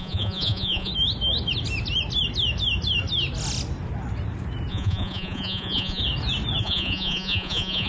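Towa-towa (chestnut-bellied seed finch) singing long runs of quick, high downslurred notes, with a short pause about halfway through.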